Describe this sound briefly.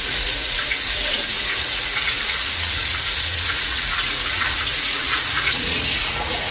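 Kitchen faucet running a steady stream of water into a plastic colander in a stainless steel sink, a constant hissing splash that starts suddenly as the tap is turned on.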